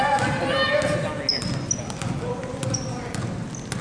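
A basketball dribbled on a hardwood gym floor, a run of repeated bounces, with voices calling around it.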